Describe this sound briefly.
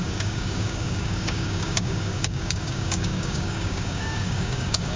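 Aircraft engine and airframe rumble heard inside the cockpit as the plane rolls slowly along the runway after landing, with scattered light clicks.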